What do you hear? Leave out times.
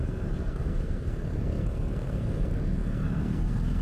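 Road traffic on wet city streets: a steady low rumble of passing cars and motorbikes.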